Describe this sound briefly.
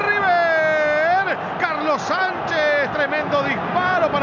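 Television football commentator's goal call.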